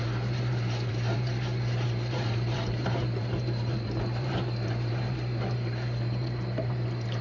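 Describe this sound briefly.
Razor blade scraper rasping over a wet glass aquarium lid in short repeated strokes, scraping off hard-water calcium deposits, over a steady hiss of running water.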